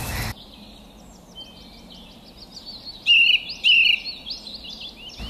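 Wild songbirds singing: a string of short, high chirping phrases, the two loudest a little past halfway.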